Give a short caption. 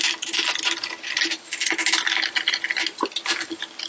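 Screwdriver backing out the small screws of a Roomba 565's plastic bottom plate, with scattered clicks and rattles of screws and plastic being handled.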